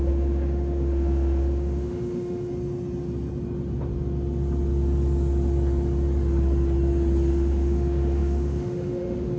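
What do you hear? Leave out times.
Kubota 080 mini excavator's diesel engine running.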